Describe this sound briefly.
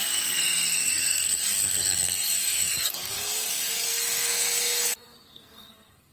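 Bosch GWS 600 angle grinder cutting into a rusty steel bar.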